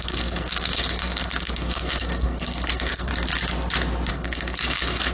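Foil Pokémon trading-card booster pack wrapper crinkling and tearing as it is opened by hand: irregular crackles, loudest about five seconds in.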